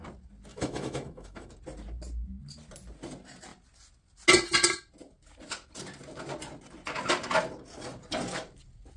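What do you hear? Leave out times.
Metal parts being handled and moved about: irregular clunks, knocks and scraping rustles.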